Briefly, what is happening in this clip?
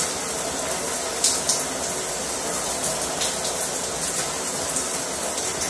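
Shower head running: a steady hiss of water streams falling and splashing, with scattered sharper splashes and drips.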